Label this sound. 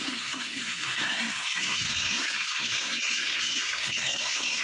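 birds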